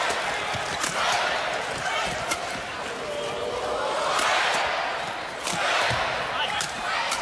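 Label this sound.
badminton rally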